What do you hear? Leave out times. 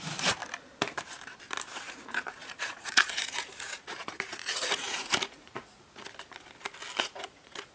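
Hot Wheels blister pack being torn open by hand.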